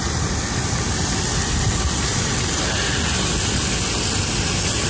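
Seasoned pork steaks sizzling as they brown in a cast-iron pot, a steady hiss.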